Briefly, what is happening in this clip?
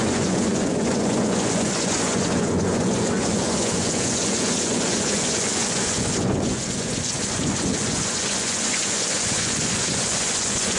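Torrential rain pouring down in a thunderstorm, a loud steady hiss.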